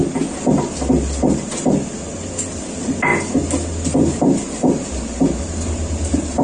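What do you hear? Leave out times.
Ulekan pestle knocking and grinding green chillies and tomatoes in a cobek mortar: runs of quick knocks with short pauses between.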